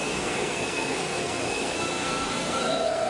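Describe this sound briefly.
R160 subway train braking into a station: steady wheel-on-rail noise with a high electric whine that steps down in pitch as it slows.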